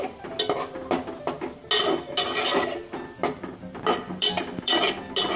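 Spatula stirring and scraping thick prawn curry in an aluminium pot, with a quick, irregular run of scrapes and clinks against the pot's sides as the curry is cooked down.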